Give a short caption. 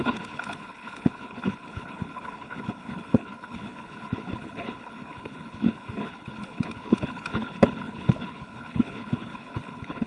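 Mountain bike rolling fast over a loose gravel track: tyres crunching on the stones with frequent sharp knocks and rattles from the bumps, over a steady high whir.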